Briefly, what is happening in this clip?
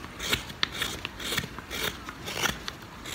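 Carving knife slicing thin shavings from a wooden spoon.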